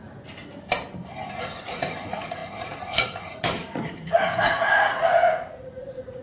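A plastic spatula scraping and knocking against a metal mixing bowl while folding whipped sponge-cake batter, with several sharp clicks. A long pitched call sounds in the background, loudest in the second half.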